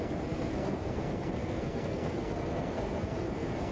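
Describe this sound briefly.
Short-track race car engine running hard at racing speed, heard from inside the car: a loud, steady drone whose pitch rises and falls only slightly.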